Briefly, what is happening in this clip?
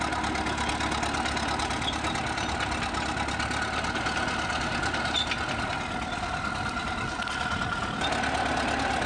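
Caterpillar D7 crawler dozer's diesel engine running steadily as the machine crawls along.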